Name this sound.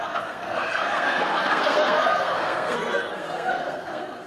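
audience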